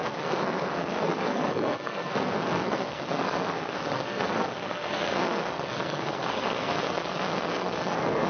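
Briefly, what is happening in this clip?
Airflow rushing over the microphone of a radio-controlled model plane's onboard camera in flight, with the plane's motor whining throughout.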